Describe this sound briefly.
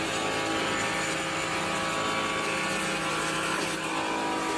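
Stationary electric woodworking machine running steadily with a constant motor hum while a board is fed across its table.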